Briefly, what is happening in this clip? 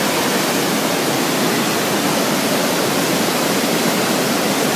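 Steady rushing of a waterfall, water pouring down over rock.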